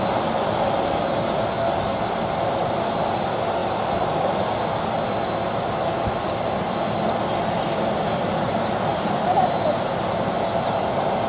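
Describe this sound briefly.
Jet airliner's twin turbofan engines running at taxi idle: a steady rushing whine with a held mid-pitched tone and a thin high whistle.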